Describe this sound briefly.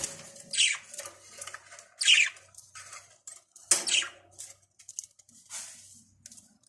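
Pet budgerigars feeding at a plastic seed dish in a wire cage.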